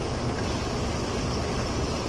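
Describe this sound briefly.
Steady hiss of a large aluminium pot of chicken stew cooking on the stove.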